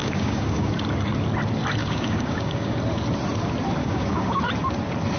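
Mallards giving a few short, soft calls now and then, several together shortly before the end, over a low steady background.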